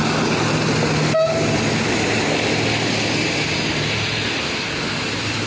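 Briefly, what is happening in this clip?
An LDH diesel-hydraulic locomotive hauling a regional passenger train into the station.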